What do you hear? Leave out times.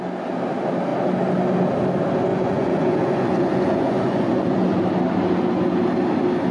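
A train running through the station, a continuous rumble with steady tones.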